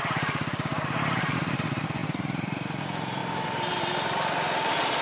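Small motorcycle engine running as the bike rides up and slows, with a rapid, even putter of firing pulses. It is loudest about a second in, then eases a little.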